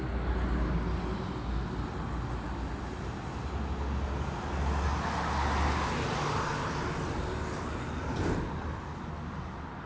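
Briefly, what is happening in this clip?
Highway traffic: cars and trucks passing one after another, each pass swelling and fading over a continuous rumble of road noise.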